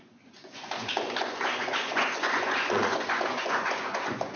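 Audience applauding: many hands clapping in a dense patter that begins about a second in and keeps up steadily.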